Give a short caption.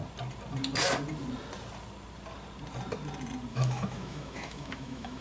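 Cordless drill: a short blip of the trigger.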